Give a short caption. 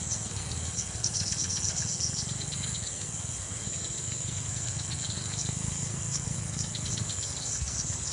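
Steady high-pitched insect drone, with short chirping trills repeated over it and a low rumble underneath.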